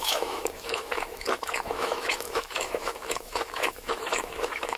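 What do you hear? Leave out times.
Someone crunching and chewing crispy fried chicken close to the microphone, a continuous run of irregular crunchy bites.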